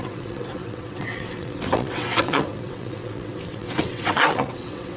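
Broad-bladed kitchen knife cutting through raw chicken breast and knocking on the cutting board: a cluster of three strokes about two seconds in and two more about four seconds in, over a steady low hum.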